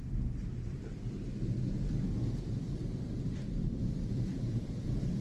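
Thunder rumbling on and on in a low, rolling drone, with rain falling at the start of a night thunderstorm.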